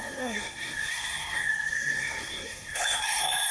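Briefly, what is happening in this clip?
Several gamecock roosters crowing.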